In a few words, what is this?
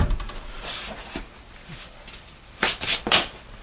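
handling noise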